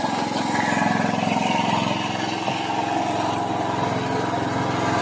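Outrigger boat's engine running steadily, with water splashing along the hull.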